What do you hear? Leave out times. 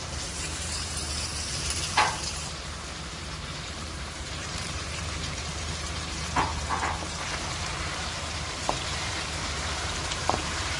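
Mutton and tomato masala sizzling as it fries in a karahi wok, stirred with a wooden spatula that knocks against the pan now and then.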